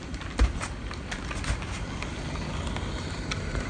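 HO-scale brass model electric locomotive with a Canon EN22 motor running on the layout: scattered light clicks and one thump about half a second in, over a low rumble. A faint steady whine from the motor and worm drive comes in near the end.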